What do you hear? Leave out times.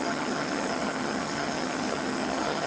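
Glassblower's glory hole (reheating furnace) burning with a steady roar while a gather of glass on a blowpipe is held in its opening.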